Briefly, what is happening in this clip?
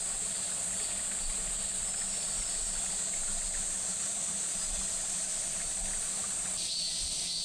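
Forest insects chirring in a steady high-pitched chorus.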